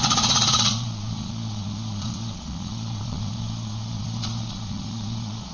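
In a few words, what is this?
hydraulic breaker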